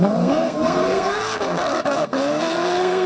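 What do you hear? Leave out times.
Toyota Hilux rally-raid truck engine revving hard, its pitch rising and falling through gear changes as it accelerates along a loose gravel track.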